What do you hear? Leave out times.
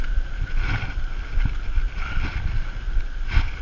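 Wind buffeting an action camera's microphone: a low rumble that swells and drops in gusts, with a faint steady high tone underneath.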